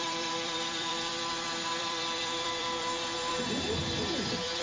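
CNC router spindle running a 32 mm two-flute surfacing cutter through MDF: a steady whine over a hiss of cutting. About three and a half seconds in, a tone falls in pitch and rises again within a second as the machine slows and changes direction.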